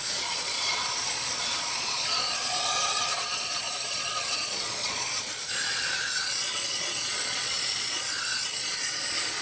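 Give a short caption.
Aerosol can of brake parts cleaner spraying in one long continuous hiss into the water jackets around the cylinders of a Subaru EJ253 engine block, flushing out oily sludge.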